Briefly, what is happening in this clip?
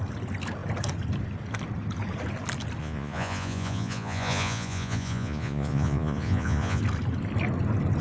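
Steady wind and sea noise on a small outrigger fishing boat, with scattered clicks and knocks as a handline is hauled in and fish are unhooked.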